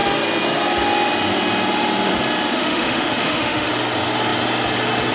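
Diesel engine of a heavy dump truck running steadily, a constant low hum under a broad, even rushing noise.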